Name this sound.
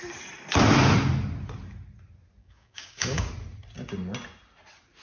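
metal tool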